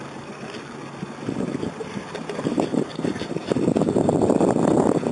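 Wind and water noise around a small boat on open water: a steady rushing hiss that grows louder from about one and a half seconds in.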